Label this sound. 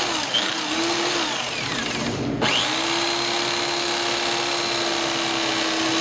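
electric knife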